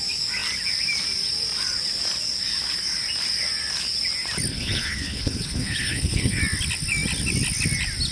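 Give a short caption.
Birds chirping and calling.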